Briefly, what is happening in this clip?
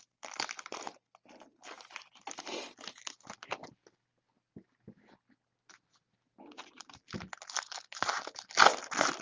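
Shiny trading-card pack wrappers from a box of Donruss basketball cards being torn open and crinkled by hand, one pack after another.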